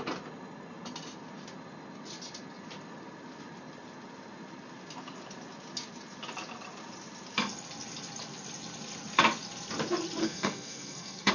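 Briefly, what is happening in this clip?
Korean abalone frying in melted butter in a small pan.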